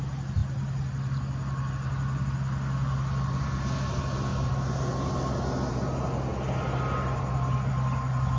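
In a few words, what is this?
engine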